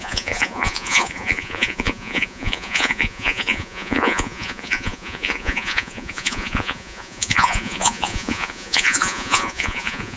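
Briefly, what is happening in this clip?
Close-miked chewing of a chewy Korean rice cake (tteok), with many small, irregular clicks and smacks of the mouth.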